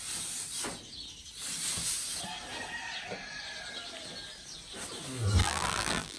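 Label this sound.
horse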